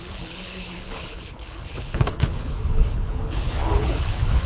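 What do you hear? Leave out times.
Dirt-jump bike tyres rolling on a concrete skatepark with a steady rushing hiss, broken by a few sharp knocks from the bikes.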